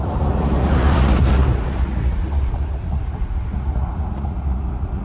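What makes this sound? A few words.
vehicle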